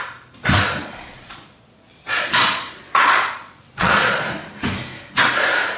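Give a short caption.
A woman breathing hard in a string of short, forceful exhales while doing dumbbell man makers, with several thuds and knocks as the 25 lb adjustable dumbbells and her feet meet the rubber floor mat.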